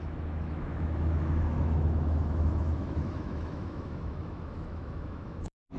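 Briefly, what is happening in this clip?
Low wind rumble on the microphone while riding a bicycle downhill.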